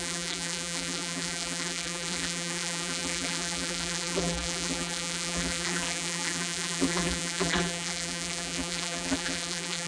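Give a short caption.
Chicken hearts frying in oil and sauce in a non-stick pan, a steady sizzle throughout.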